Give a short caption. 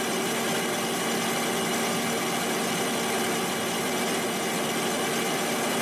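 Milling machine running steadily, its milling cutter cutting away the cast bearing support inside a gearbox housing, with a constant whine and cutting noise that does not let up.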